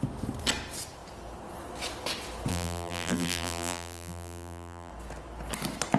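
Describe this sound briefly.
Staples being pried and pulled out of an ATV seat's plastic base with pliers.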